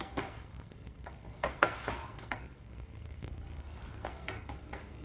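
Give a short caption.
A metal ladle stirring a thick rice-and-vegetable mixture in a stainless steel pressure cooker pot, with irregular scrapes and clinks against the pot.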